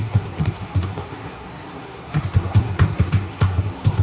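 Typing on a computer keyboard: a short run of keystrokes, a pause of about a second, then a quicker, longer run of keystrokes as a line of text is typed.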